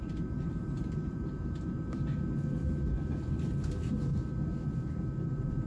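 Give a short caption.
Interior rumble of an ÖBB Cityjet double-deck passenger train running at speed on the rails, heard inside the passenger compartment.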